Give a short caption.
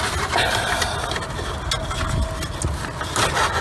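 A few light clicks and knocks of hands handling plastic dash trim and a turn-signal flasher relay under a truck's dashboard, with faint rustling between them.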